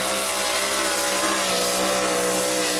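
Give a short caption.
Ford pulling truck's engine at full throttle, dragging a weight-transfer sled down the pulling track.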